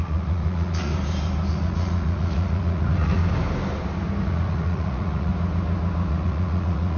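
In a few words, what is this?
forklift engine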